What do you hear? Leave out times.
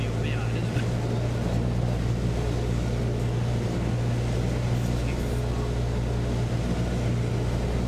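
Cessna 172's piston engine and propeller droning steadily, heard from inside the cabin on final approach to land.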